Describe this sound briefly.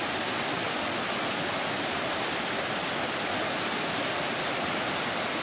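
A small waterfall and rapids, white water rushing steadily over and between boulders into a pool.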